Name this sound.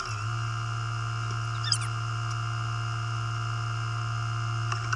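loader engine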